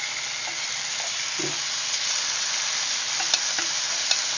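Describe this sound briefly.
Soy-marinated beef brisket sizzling as it hits hot sesame oil in a frying pan: a steady hiss that grows a little louder as more meat goes in. A few light clicks sound as the meat is scraped from a metal bowl with chopsticks.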